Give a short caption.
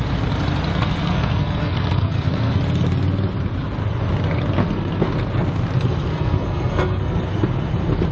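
Siemens Combino low-floor trams passing along a city street, a steady rumble over the traffic noise.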